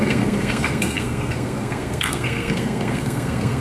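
Close-miked chewing of a mouthful of food, with a few light clicks of a metal fork against a ceramic plate and one sharper click a little past halfway. A steady low hum runs underneath.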